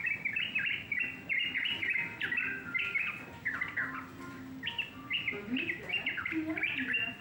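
Caged yellow-vented bulbul (trucukan) singing in quick runs of bright chirping notes, with a short pause about halfway through.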